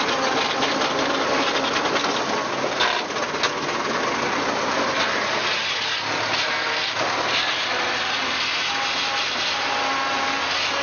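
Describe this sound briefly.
Tractor engine running under load while a PTO-driven rotary tiller churns grass into the soil: a loud, steady mechanical din.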